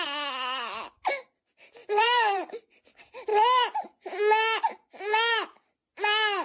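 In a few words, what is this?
baby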